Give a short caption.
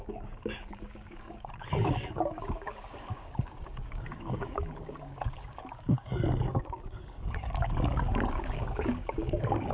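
Water sloshing and splashing close to the microphone.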